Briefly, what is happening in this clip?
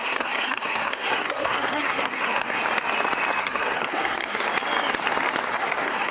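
Concert audience applauding steadily, the clapping running unbroken, with voices calling out and scattered high cheers through it.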